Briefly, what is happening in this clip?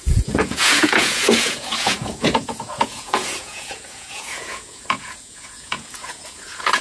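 A rack of raw pork ribs being skewered onto a green bamboo pole over a wooden tray: irregular knocks, taps and rubbing of bamboo, wood and meat.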